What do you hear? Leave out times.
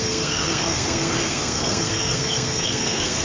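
Summer field ambience: a steady high-pitched insect drone, with short bird chirps repeating throughout.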